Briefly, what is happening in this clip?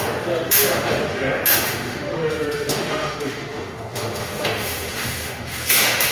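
Smallsword sparring: footsteps and stamps on concrete and light clicks of blade contact, with voices now and then.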